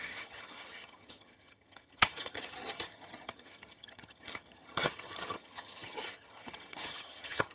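Packaging being opened by hand: rustling, scraping and tearing, broken by three sharp knocks.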